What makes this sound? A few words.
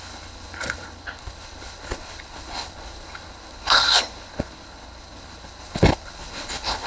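water tap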